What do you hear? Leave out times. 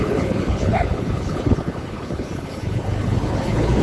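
Yamaha NMAX scooter's single-cylinder engine running at low road speed, its level swelling and easing off as the throttle opens and closes.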